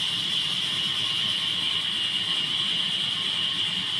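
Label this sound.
band sawmill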